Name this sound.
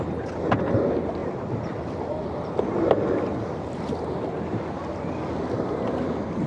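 canoe paddle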